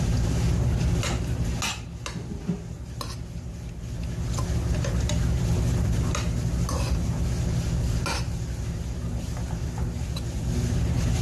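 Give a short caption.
A metal spoon stirring and mixing barley bibimbap in a stainless steel bowl, with frequent irregular sharp clinks of the spoon against the bowl over a steady low hum.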